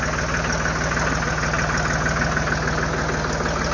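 Diesel tractor engine running steadily at low speed close by, a fast, even chugging that does not change.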